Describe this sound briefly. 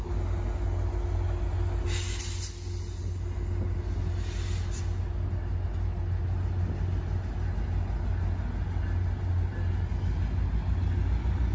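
Tri-Rail F40PH diesel-electric locomotive throttling up as the train pulls out of the station.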